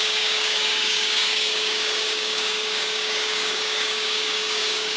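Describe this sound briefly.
Electric paint sprayer's turbine running steadily with a loud hiss of air while spraying paint onto a tractor.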